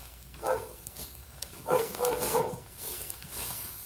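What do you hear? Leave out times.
Several village dogs barking, faint and repeated in short runs of two or three barks.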